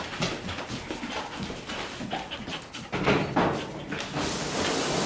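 Poodle panting excitedly and moving about on a tile floor, with short sharp clicks and scuffles. A steady hiss sets in near the end.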